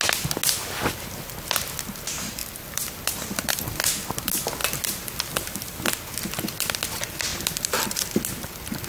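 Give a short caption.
Wood campfire crackling, with irregular sharp pops from the burning logs.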